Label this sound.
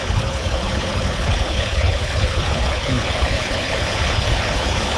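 van engine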